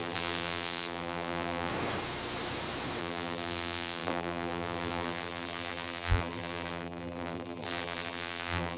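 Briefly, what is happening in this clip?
Factory machinery.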